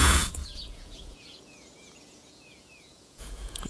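A loud burst of noise at the start that fades away over about a second, then a run of about six faint, short, downward bird chirps in near quiet.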